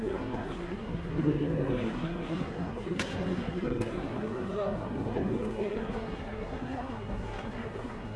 dahlwitz-hoppegarten: galopprennbahn, wetthalle - the city, the country & me: racecourse, betting hall
before and between the fifth race (bbag auktionsrennen), betting people
the city, the country & me: may 5, 2013